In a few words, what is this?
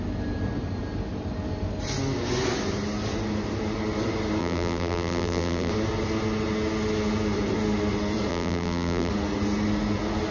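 machine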